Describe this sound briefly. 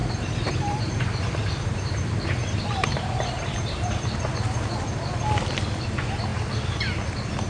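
Outdoor ambience: scattered short bird chirps and a few sharp clicks over a steady low rumble.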